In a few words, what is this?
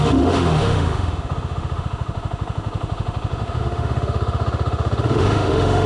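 motorcycle engine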